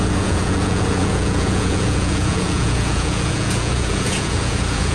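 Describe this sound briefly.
Hyundai Veloster's 1.6-litre turbocharged direct-injection four-cylinder idling steadily.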